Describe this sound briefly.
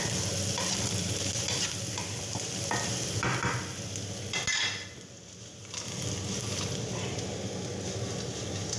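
Diced potatoes and onion sizzling in oil in a frying pan, stirred with a wooden spatula that scrapes and knocks against the pan.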